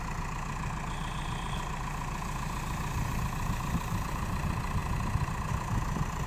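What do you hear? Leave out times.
JCB backhoe loader's diesel engine running, revving up and settling back several times as the loader bucket is worked.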